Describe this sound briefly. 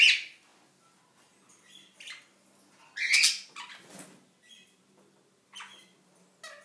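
Pet cockatiels and budgerigars calling.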